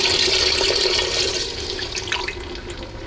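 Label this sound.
pouring liquid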